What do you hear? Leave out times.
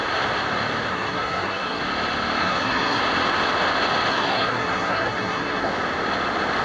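SWM RS650R's single-cylinder engine running under way on a gravel road, with steady wind and tyre noise.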